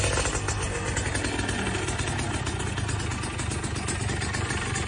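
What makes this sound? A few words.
motorcycle engine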